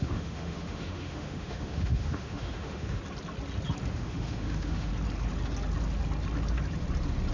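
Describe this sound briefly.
Steady splashing and trickling water.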